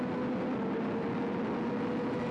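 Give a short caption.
600 cc sport bike engine at racing speed, heard on board over a heavy rush of noise. Its pitch falls, climbs and holds high for a long stretch.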